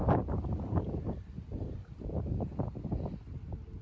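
Strong, gusty wind blowing across the microphone: a low rumbling noise that surges and eases in uneven gusts, strongest just after the start.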